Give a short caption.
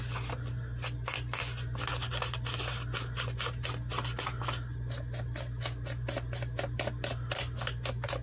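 Ink blending tool dabbed and rubbed along the torn edges of a paper scrap, inking them: a quick, uneven run of taps and scuffs, over a steady low hum.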